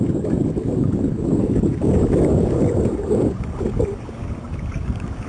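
Wind buffeting the microphone on a sit-on-top fishing kayak at sea, with water sloshing around the hull, easing off a little about three and a half seconds in.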